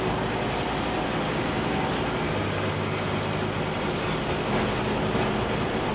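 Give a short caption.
Scania K230UB Omnilink bus heard from inside the saloon while under way: a steady engine note under road and body noise.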